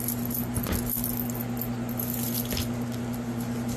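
A steady low electrical hum with a few faint clicks and light rattles, the sharpest about a second in.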